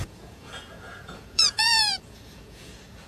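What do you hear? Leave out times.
High-pitched squeaks that dip in pitch.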